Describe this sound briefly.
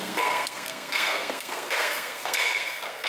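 Large fish-cutting knife striking a wooden chopping block: a run of sharp chops.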